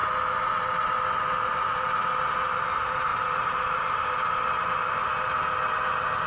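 Sound-equipped model Conrail diesel locomotive running light, its sound decoder playing a steady diesel engine drone.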